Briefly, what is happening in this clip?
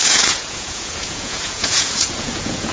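Nylon shell of an MA-1 flight jacket being slit and ripped with a utility knife.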